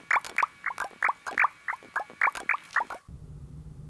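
A quick run of about a dozen short, high squeaks, each dropping in pitch, about four a second, fading out about three seconds in; then a faint low hum.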